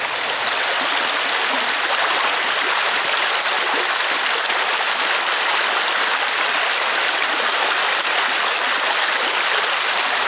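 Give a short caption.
Steady rushing of running water. It grows louder in two steps.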